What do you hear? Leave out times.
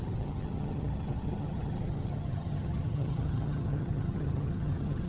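Scania G480 truck's straight-six diesel idling steadily, heard from inside the cab as an even low hum.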